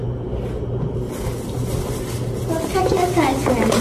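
Dry carrot cake mix pouring from its bag into a plastic mixing bowl: a faint, soft rustle with a low hum underneath.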